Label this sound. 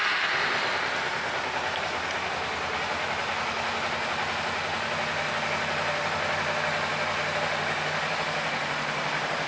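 motorcycle engine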